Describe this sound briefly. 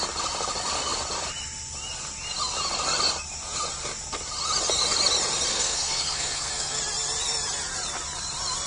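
Electric motor and gearbox of an MN99S 1/12-scale RC crawler whining in uneven spells, the pitch rising and falling with the throttle as it crawls over rock, over a steady high hiss of insects.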